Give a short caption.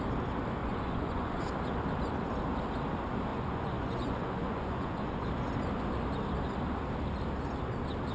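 Steady hum of city street traffic heard from high above.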